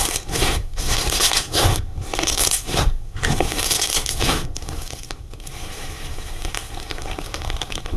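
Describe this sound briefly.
Hands squeezing and stretching fluffy slime, giving a dense, fast crackling with tearing sounds.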